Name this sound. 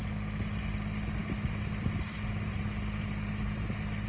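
excavator engine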